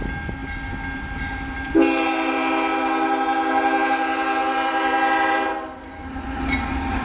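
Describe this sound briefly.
Air horn of a Union Pacific GE ES44AC diesel locomotive leading a freight train, sounded for a grade crossing.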